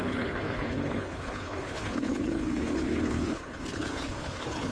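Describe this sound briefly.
Dirt bike engine ridden on a forest trail.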